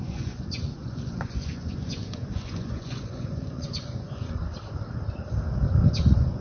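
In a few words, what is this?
bird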